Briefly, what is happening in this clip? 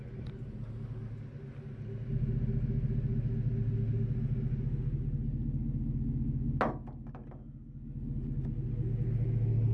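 2016 Chevrolet Silverado's 5.3-litre V8 running at a steady idle through a Flowmaster 40 single-in, dual-out exhaust, a deep rumble that swells and drops in level several times without any change in pitch.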